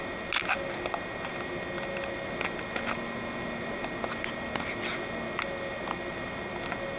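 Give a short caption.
Handling noise of a handheld camera: scattered sharp clicks and taps over a steady hiss with a faint whine.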